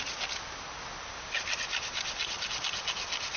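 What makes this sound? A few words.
hand drill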